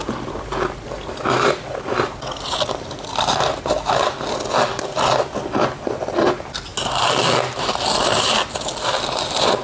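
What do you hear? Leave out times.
Soft freezer frost crunching as it is bitten off and chewed close to the microphone.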